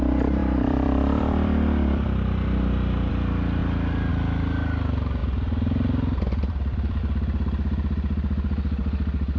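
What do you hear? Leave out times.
ATV engine running at low revs with a few light clicks and knocks.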